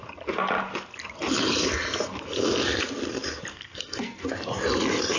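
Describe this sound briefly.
Several people eating chicken soup close to the microphones: wet slurping of broth and chewing, in irregular bursts.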